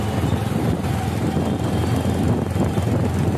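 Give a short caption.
Motorcycle engine running steadily at speed, with wind buffeting the microphone.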